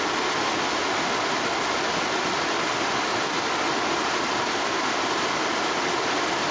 觀音瀑布, 埔里鎮蜈蚣里, Taiwan - There are waterfalls in the distance
waterfall, There are waterfalls in the distance
Zoom H2n MS+ XY